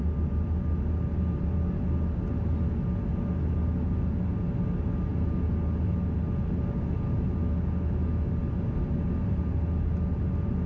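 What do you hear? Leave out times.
Steady cabin drone of a Bombardier CRJ200 regional jet in flight at altitude, heard inside the cabin. Its two rear-mounted General Electric CF34 turbofans and the passing air give a deep rumble with a couple of faint steady hum tones.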